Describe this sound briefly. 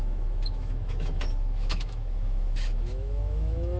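Wheel loader's diesel engine heard from inside its cab, revving up and down as the bucket digs into a silage clamp and lifts; the pitch rises and falls with the revs, with a few knocks as the bucket bites.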